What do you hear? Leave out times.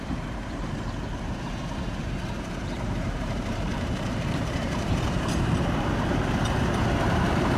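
British Rail Class 50 diesel locomotive's English Electric 16-cylinder engine approaching and growing steadily louder.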